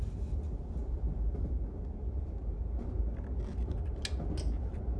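Steady low rumble of a moving passenger train heard from inside a sleeper compartment, with a few faint soft ticks or rustles in the second half.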